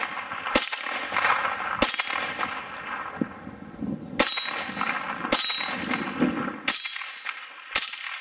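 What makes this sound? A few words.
pistol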